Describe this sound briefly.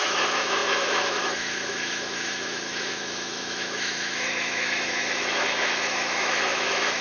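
Airbrush hissing steadily as it sprays an acrylic clear coat.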